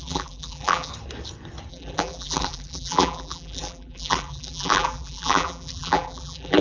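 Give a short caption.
A hard baked Mexican clay saucer being bitten and chewed between the teeth.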